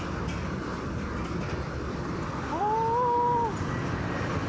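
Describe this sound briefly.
Heavy-traffic road noise from a motorcycle moving slowly between running container trucks: a steady engine rumble and road noise.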